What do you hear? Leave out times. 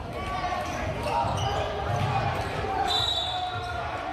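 Basketball game in a gymnasium: a ball bouncing on the hardwood court amid a steady hubbub of crowd and player voices, echoing in the large hall.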